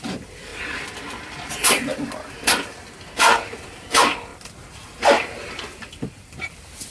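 Household iron worked over a cotton mask: five short, sharp sounds a little under a second apart, starting about one and a half seconds in, with faint fabric rustling just before them.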